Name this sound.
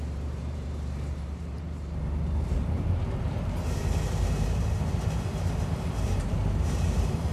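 bus engine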